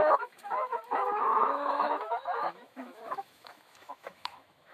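A flock of hens clucking and calling for about the first three seconds, then dying down, with a few faint clicks near the end.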